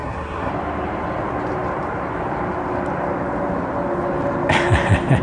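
Steady distant engine rumble over open-air ambience. About three-quarters of the way through, a quick series of sharp splashes as a hooded merganser bursts off across the water.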